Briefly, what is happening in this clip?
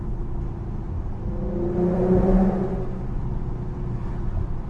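Infiniti Q50's V6 and custom cat-back exhaust heard from inside the cabin while cruising, a steady low drone with road noise.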